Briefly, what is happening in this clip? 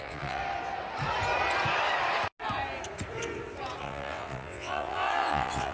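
Basketballs bouncing on a hardwood arena court, with players' voices echoing in the hall.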